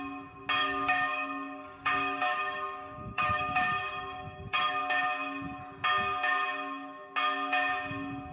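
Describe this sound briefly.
A single church bell rung in a repique.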